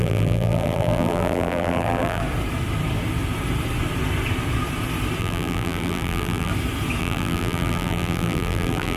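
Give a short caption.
Passing road traffic: motorcycle and car engines running.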